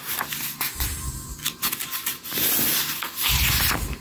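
Paper page of a hardcover picture book being turned by hand: soft rustling with a few sharp ticks, the loudest swish near the end.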